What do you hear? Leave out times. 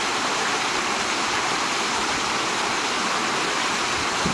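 Water pouring down a small artificial rock waterfall, making a steady rushing splash.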